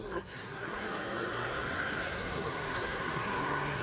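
A motor vehicle's engine running steadily, fading up just after the start, with a faint high whine over the rumble.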